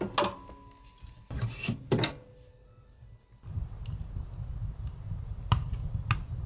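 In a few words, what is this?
lint roller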